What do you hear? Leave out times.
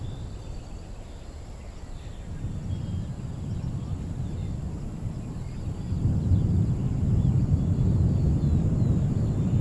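Designed outdoor ruins ambience soundscape.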